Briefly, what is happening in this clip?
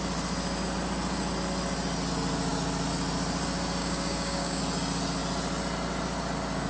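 Wood-Mizer LT15 portable band sawmill's gas engine running steadily, driving the band blade as the saw head is pushed along a pine log and back.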